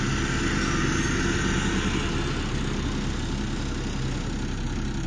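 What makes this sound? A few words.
truck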